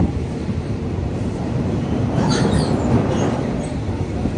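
Diesel railcar running along the track, a steady low rumble heard from inside the carriage with its windows open. About halfway through comes a brief patch of high-pitched squealing.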